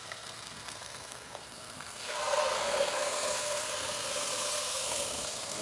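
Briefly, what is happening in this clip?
Chicken searing skin side down on a hot electric griddle: a faint sizzle.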